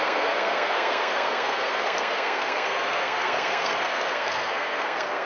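Ocean surf: broken waves and whitewater washing up the beach, a steady rushing hiss that eases slightly near the end.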